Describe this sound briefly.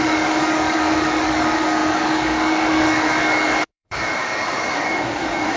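2-in-1 Ola hot air brush (hair dryer brush) running steadily, its fan blowing with a steady hum and a faint high whine as it is worked through hair.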